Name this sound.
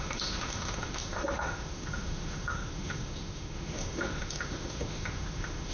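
water tap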